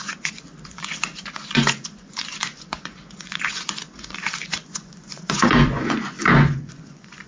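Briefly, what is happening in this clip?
Clear slime being squished and stretched by hand, making irregular crackling and popping.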